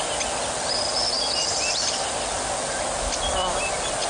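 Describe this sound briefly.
Steady outdoor background noise, broken several times by quick series of short, high-pitched chirps.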